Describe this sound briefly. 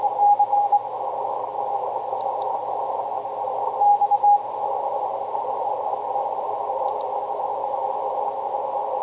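Morse code (CW) received on the 20 m band through a Yaesu FT-1000MP Mark-V HF transceiver. A keyed beat tone sends in spells.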